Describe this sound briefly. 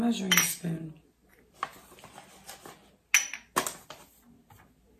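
A woman's low, half-spoken voice in short stretches, with small knocks and clinks of containers and a spoon being handled while pickling lime is measured out.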